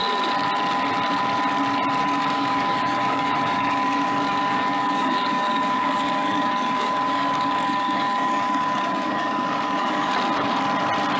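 Thermomix food processor motor running steadily at speed 5, a loud, even whine with a few held tones. Its blades are whipping butter and pudding into a cream.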